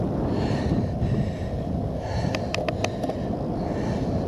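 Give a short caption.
Wind rumbling on the handlebar camera's microphone over the rolling noise of a cyclocross bike's tyres on wet tarmac. Several sharp clicks from the bike rattling over bumps.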